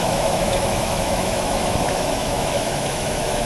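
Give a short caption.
Steady sizzling of duck pieces deep-frying in a wok of hot oil over a gas burner, with the burner's flame running underneath, frying until crispy.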